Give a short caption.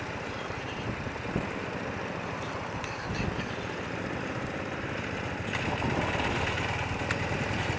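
Motorcycle engine running at low road speed, heard from the rider's own bike.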